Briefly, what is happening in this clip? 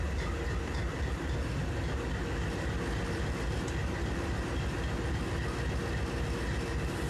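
Canadian Pacific freight train running past at speed.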